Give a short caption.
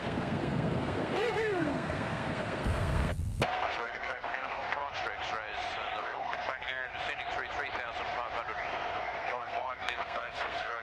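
Aerobatic biplane's engine and propeller running steadily, with rushing air, heard from the cockpit.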